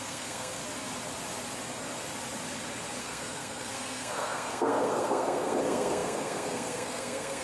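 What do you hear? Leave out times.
TIG welding on a 316 stainless steel pipe joint: a steady, even hiss from the arc and shielding gas.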